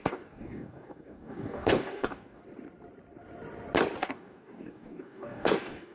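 A 19-shot 500 g consumer fireworks cake firing. Sharp bangs come in pairs, four pairs about two seconds apart.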